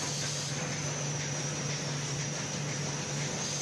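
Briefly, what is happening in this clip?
Muller Martini Amigo Plus perfect binder running.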